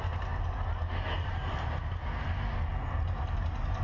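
Loud, steady deep rumble of the Mirage volcano show's eruption soundtrack over its loudspeakers, the low end dominating throughout.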